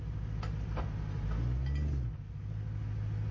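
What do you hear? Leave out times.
BMW E93 M3's 4.0-litre V8 driveline heard from beneath the car at low speed, the engine note rising and falling as throttle goes on and off.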